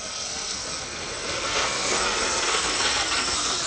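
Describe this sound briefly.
Flying Scotsman, an LNER A3 Pacific steam locomotive, passing at speed with its train of carriages.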